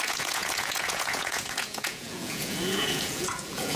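Seated audience applauding with many hands, the clapping thinning out and dying away about halfway through, leaving faint low voices.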